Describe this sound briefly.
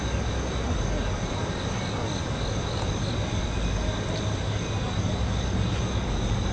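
NJ Transit ALP-45DP dual-mode locomotive running at a standstill with a steady low rumble, over the steady high chirring of crickets.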